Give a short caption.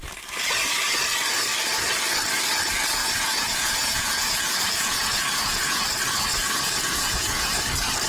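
Hand-cranked ice auger's steel blades cutting into the ice.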